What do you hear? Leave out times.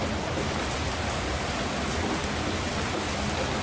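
Steady rain falling on the lawn, pavement and trees, an even hiss with occasional sharp drop ticks.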